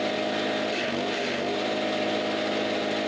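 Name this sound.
forage chopper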